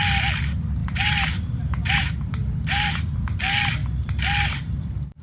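Homemade toy tractor's small motor driving its plastic gear train in six short bursts, roughly one a second. Each burst is a brief whine that rises and falls, with gear chatter, over a steady low rumble.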